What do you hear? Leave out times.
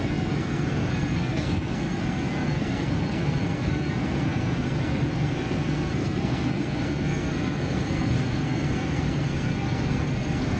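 Cabin noise inside a Boeing 787-10 airliner while it taxis: a steady low rumble from the engines at taxi power, the airflow and the rolling, with faint steady tones above it.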